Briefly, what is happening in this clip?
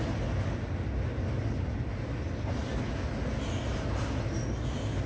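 Autorack freight cars rolling past at a grade crossing: a steady low rumble of steel wheels on rail, with occasional faint clicks.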